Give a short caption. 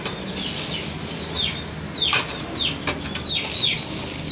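Chicks peeping.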